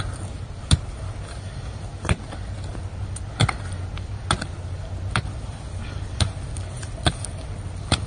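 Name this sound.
chopping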